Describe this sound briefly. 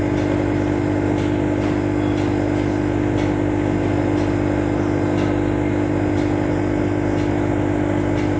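A steady mechanical hum with several fixed tones and faint regular ticks, unchanging throughout.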